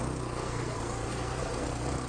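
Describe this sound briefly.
Motorcycle engine running steadily under way as the bike is ridden along a rocky trail.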